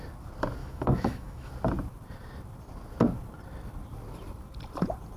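A few sharp knocks and taps against a kayak, one much louder a little past halfway, over a low steady rumble.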